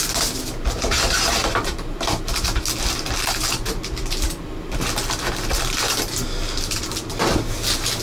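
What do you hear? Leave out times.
Panini Select basketball hobby box being unwrapped and opened by hand: irregular crinkling and rustling of plastic wrap and cardboard, the lid and flaps handled.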